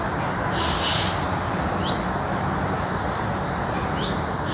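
Footsteps swishing through grass at a slow walking pace, about one soft swish a second, over faint outdoor background noise.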